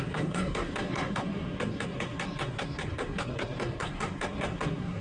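Rapid, evenly spaced taps of a small hammer on the metal top of a Maruti Suzuki Ertiga shock absorber clamped upright in a vise, about four to five strikes a second, stopping near the end.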